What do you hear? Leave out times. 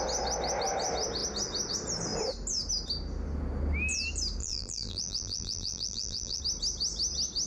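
Caged white-eye (pleci) singing in loud, fast trills.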